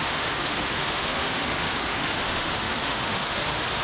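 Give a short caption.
Steady rush of water from a waterfall and a mountain stream tumbling over boulders.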